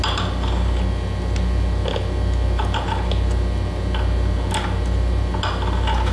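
Thread chaser file scraping and clicking over the damaged threads on the end of a metal spindle, a handful of light, irregular ticks as the threads are dressed, over a steady low hum.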